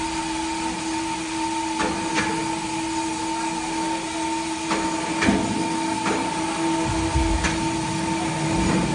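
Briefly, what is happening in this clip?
Electric hoist of a gantry crane running with a steady whine as it lifts a large log, with scattered knocks and clicks.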